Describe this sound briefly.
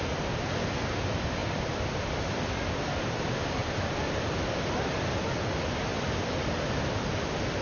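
Steady roar of surf breaking and washing over a reef, an even rushing noise with no let-up.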